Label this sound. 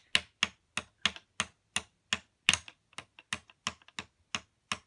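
toy hammer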